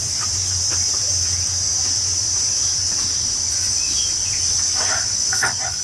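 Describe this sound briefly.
Steady, high-pitched insect chirring throughout.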